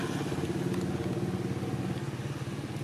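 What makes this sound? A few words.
engine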